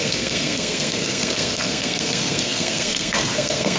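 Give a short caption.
Steady frying sizzle from eggs and chopped ham in a stainless steel skillet, stirred with a white spoon that now and then scrapes and clicks against the pan.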